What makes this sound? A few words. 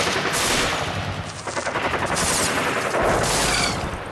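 gunfire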